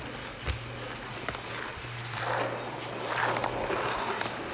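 Skateboard wheels rolling on asphalt, with a sharp click about one and a half seconds in and a few knocks around three and a half seconds, over a steady low hum and hiss.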